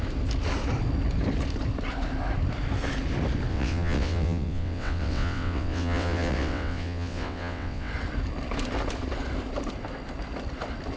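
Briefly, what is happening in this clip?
Mountain bike rolling along a dirt trail: wind rushing over the camera microphone, with tyre rumble and frequent clicks and rattles from the bike over bumps.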